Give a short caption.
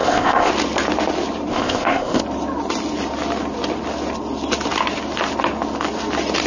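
Dyed gym chalk blocks crushed and crumbled by hand, with irregular crisp crunches and crackles.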